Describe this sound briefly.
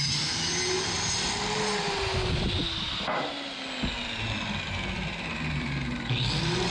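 A handheld electric circular saw cuts through a wooden slat in two long passes.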